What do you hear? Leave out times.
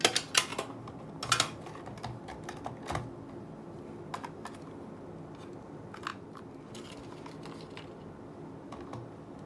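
Scattered light plastic clicks and clacks of a clear cassette tape being handled and loaded into a portable cassette player.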